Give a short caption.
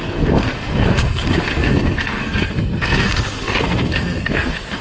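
Mountain bike ridden fast down a dirt singletrack: wind buffeting the microphone, with the tyres rumbling over the dirt and the bike clattering and rattling over bumps.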